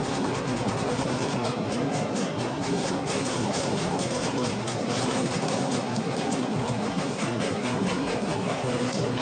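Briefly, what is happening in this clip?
Metal stylus scratching over a wax mimeograph stencil in many short, uneven strokes, scraping the wax away to cut the image. The scratching is faint over a steady low room hum.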